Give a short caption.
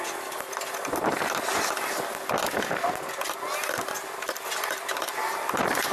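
G90E stud welder and slide-hammer dent puller working low spots on a steel car panel: many short sharp snaps and clacks as the tip is welded on and yanked, over a steady hum.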